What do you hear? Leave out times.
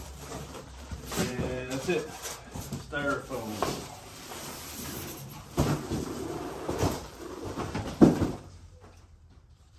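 Large cardboard shipping box being worked open and pulled off a folding table.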